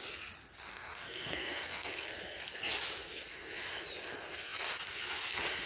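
Dorper–Katahdin sheep eating scattered grain among dry grass: faint nibbling with scattered small clicks, and rustling as their heads push through the stalks.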